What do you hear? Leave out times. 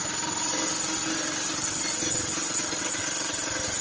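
Xtreme Power US electric demolition jackhammer hammering steadily into a concrete slab, a continuous rapid chatter of chisel blows with a high whine over it.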